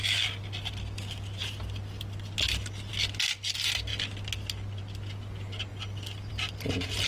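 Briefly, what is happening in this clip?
Fishing leader wire being handled at a wooden table: scattered light clicks, scrapes and rattles as the wire is pulled off its plastic spool and worked with wire cutters, over a steady low hum.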